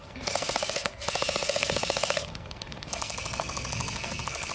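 Airsoft rifles firing rapid full-auto bursts: two short loud bursts close together, then a quieter, longer burst from about halfway through.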